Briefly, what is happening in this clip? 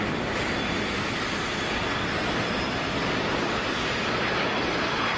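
Jet engines of a Boeing 767-300 airliner landing: a loud, steady noise through the final approach, touchdown and rollout.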